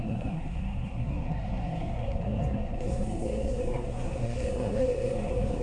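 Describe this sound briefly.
Delhi Metro train running at speed, heard from inside the coach: a steady low rumble of wheels on rail, with a thin whine that drifts slightly in pitch.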